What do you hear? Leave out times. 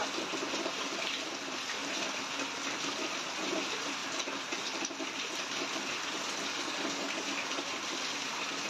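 Steady rush of heavy rain, with water pouring off the roof edge and splashing onto the concrete.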